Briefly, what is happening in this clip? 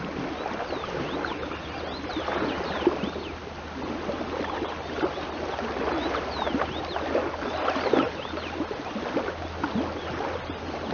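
Hands kneading sticky bread dough in a metal bowl.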